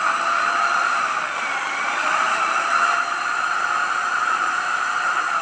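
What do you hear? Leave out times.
Golden Bullet 750 W corded hammer drill running at speed while boring a hole in a wooden plank, a steady high motor whine.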